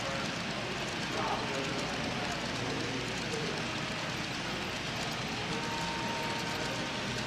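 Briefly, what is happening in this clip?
A model freight train of coal hopper cars rolling steadily past on its track, under the steady murmur of a crowd talking in a large exhibition hall.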